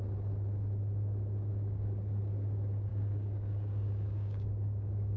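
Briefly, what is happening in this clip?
Bombardier Dash 8 Q400's Pratt & Whitney PW150A turboprops and six-blade propellers at takeoff power, heard inside the cabin.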